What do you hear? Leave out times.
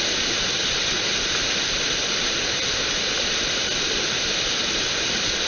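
Steady rush of a small waterfall pouring into a rocky pool, an even hiss of falling water with no change throughout.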